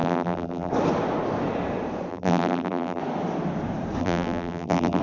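Padel rally: a ball struck back and forth with solid padel rackets, about five sharp hits roughly a second apart, each ringing on in the echo of a large indoor hall.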